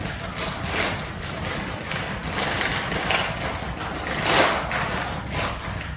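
Crinkling and rustling of a dog-treat package being handled and opened, in irregular swells with small clicks, the loudest about four and a half seconds in.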